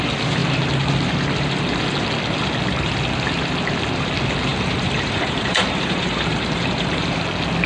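Coconut-milk stew of green papaya and malunggay simmering in an aluminium pan over a gas flame: a steady bubbling hiss with a low hum underneath. A single sharp click about five and a half seconds in.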